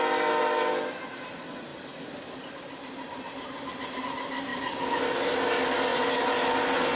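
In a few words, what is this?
freight train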